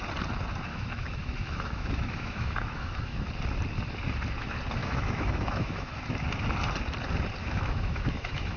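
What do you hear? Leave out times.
A mountain bike rolling downhill on a rough gravel and stone trail: steady tyre rumble and crunch over loose stones with small rattles from the bike, under wind buffeting the action camera's microphone.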